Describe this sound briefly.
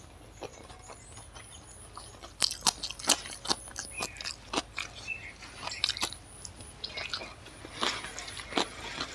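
Close-up eating sounds: chewing and wet mouth clicks as rice and chicken curry are eaten, with fingers mixing rice on a steel plate.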